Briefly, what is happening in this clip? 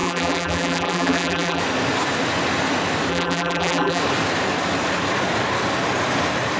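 Freight wagons loaded with steel coils rolling past on the track: a steady, continuous noise of wheels on rail as the train goes by.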